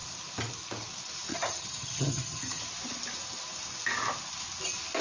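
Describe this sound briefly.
Meat, onion and tomato masala sizzling as it fries in an aluminium pot, with a steel ladle clinking and scraping against the pot now and then.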